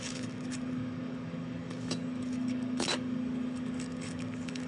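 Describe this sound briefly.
Knife blade chopping garlic on a plastic cutting board.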